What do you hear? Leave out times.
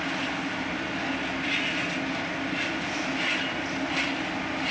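Diesel concrete mixer pump machine running steadily, a constant engine drone with irregular clattering and rattling over it.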